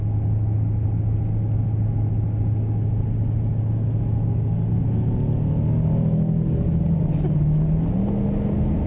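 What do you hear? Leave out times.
Car engine and road noise inside the cabin, a steady hum while driving.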